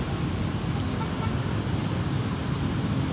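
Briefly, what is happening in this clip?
Open-air background sound: a steady low rumble with faint, scattered high chirps throughout.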